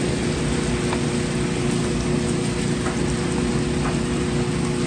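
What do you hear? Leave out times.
Steady rain falling, with scattered individual drops ticking over a steady low hum.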